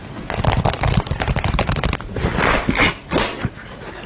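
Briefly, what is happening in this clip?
Foil sheet-mask sachet crinkling in the hands and being torn open.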